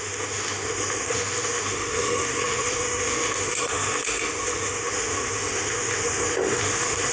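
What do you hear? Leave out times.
Onion, tomato and vegetables frying in oil in a clay pot, a steady sizzle. A few sharp knocks come as chopped carrots and green beans are tipped in from a bowl.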